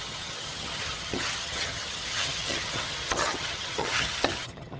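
Mushrooms and fried tofu strips sizzling in an oiled wok while a spatula stirs and scrapes them, with a few sharp knocks of the spatula against the wok. The sizzle cuts off suddenly near the end.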